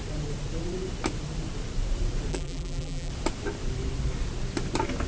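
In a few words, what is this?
keyboard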